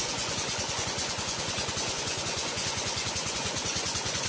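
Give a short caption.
Old Petter-type diesel engine running steadily as it drives a tube-well pump, its rapid firing strokes mixed with the rush of water gushing from the outlet pipe into the tank.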